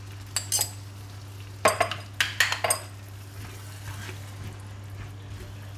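Metal teaspoon clinking against a nonstick frying pan: two light clinks, then a quick run of louder ones about one and a half seconds in. After that a wooden spatula scrapes and stirs prawns through thick masala, with a light sizzle and a steady low hum underneath.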